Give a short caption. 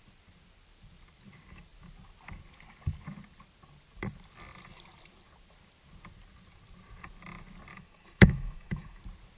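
Delta 12.10 kayak being paddled on calm water: irregular paddle splashes and drips with low knocks carried through the hull.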